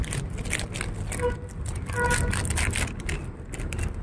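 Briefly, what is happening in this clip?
Plastic biscuit packet crinkling as it is handled and opened.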